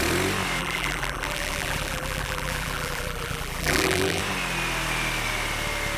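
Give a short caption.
Baccio scooter engine idling on its centre stand with the rear wheel turning, through its unmodified stock muffler.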